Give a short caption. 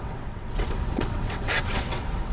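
A few sharp clicks and knocks of something being handled in a car's front seat, with a short rustle between them, over a steady low hum.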